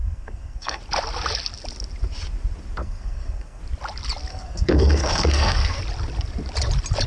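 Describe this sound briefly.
Lake water slapping and splashing against a kayak hull in choppy water, with gusts of wind on the microphone and scattered knocks and rattles from the boat.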